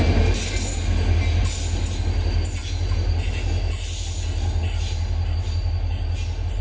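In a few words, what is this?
train horn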